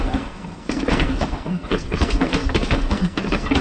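Hardtail mountain bike clattering down concrete stairs: a fast, uneven run of knocks and rattles as the tyres strike each step edge and the frame and chain shake, with a brief lull about half a second in.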